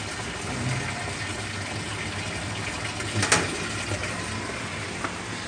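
Water running into an LG top-loading washing machine's tub during its fill, a steady rushing noise, with one brief knock about three seconds in.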